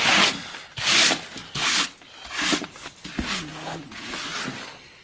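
Hand brush sweeping dust and grit across a hard floor at the foot of a brick wall, in a series of short brushing strokes roughly one a second.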